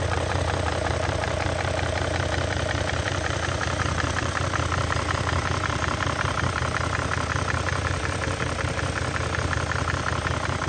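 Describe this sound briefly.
BMW M62B44TU 4.4-litre V8 idling steadily with the bonnet open. The engine is due for a timing chain replacement and a VANOS rebuild.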